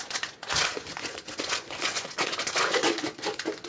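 Crinkling and rustling of trading-card pack foil and cards being handled: an irregular run of crackles, loudest about a second in and again near three seconds.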